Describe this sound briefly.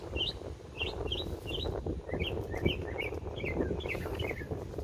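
Small birds chirping in quick, repeated short calls, with sharp metallic clicks and taps of a screwdriver against the parking-brake lever's horseshoe clip on a brake shoe.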